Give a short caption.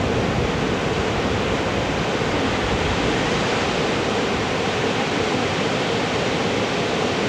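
Ocean surf breaking and washing up the beach, a steady rushing noise.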